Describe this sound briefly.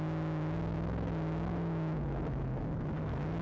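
Tough truck's engine, heard from inside the cab, very loud.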